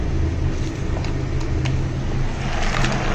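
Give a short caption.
Pot of rice and vegetables simmering in water on the stove: faint scattered crackling over a low steady hum.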